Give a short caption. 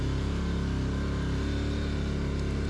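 Quad (ATV) engine working on a steep forest slope.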